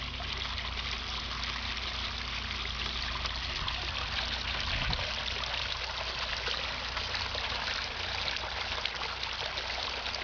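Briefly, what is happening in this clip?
Sump-pump-fed bubbling rock fountain: water welling up out of the top of a boulder and splashing down into a stone basin, a steady trickle and splash.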